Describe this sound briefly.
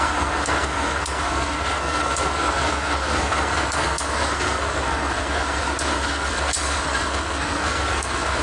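Providence & Worcester GE B39-8E diesel locomotives rolling slowly past with a freight: a steady drone.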